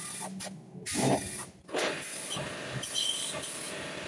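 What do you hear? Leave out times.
A pneumatic air tool on a shop air hose, worked on the underside of a car on a lift.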